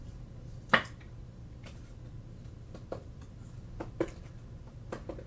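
Mostly quiet room tone broken by a few short clicks: one sharp click about half a second in, then three or four fainter ticks.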